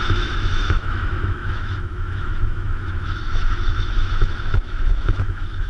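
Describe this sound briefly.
Wind buffeting a GoPro's microphone during a fast mountain-bike descent, over the constant rumble and rattle of the YT Capra's knobbly tyres and frame on a loose gravel and rock trail. A higher whirring rises and falls in a few stretches.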